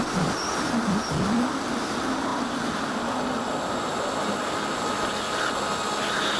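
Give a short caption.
Electric motor and propeller of an AXN RC foam plane heard from its onboard camera, under heavy wind rush.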